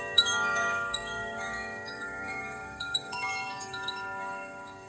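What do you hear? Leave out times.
Wind chimes ringing.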